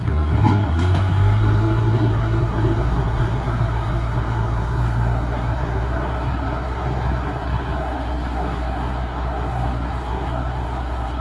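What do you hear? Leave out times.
Kubota M6040 tractor's diesel engine running steadily under load while it pulls a rotary tiller through dry soil. The sound grows slightly fainter as the tractor moves off across the field.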